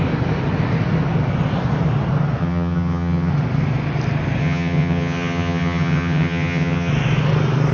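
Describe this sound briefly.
A steady low engine drone over outdoor background noise.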